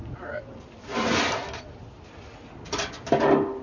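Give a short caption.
Metal clanks, knocks and clinks from a steel propane forge shell being handled on a metal workbench: a string of separate sharp hits, several with a short ring.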